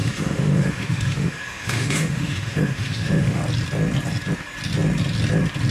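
Electric hand mixer running steadily, its twin beaters churning thick creamed butter, sugar and egg for cookie dough in a stainless steel bowl, with a few brief dips in the sound.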